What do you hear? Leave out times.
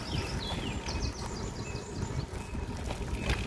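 Small songbirds chirping and trilling in quick, overlapping phrases over a low wind rumble on the microphone.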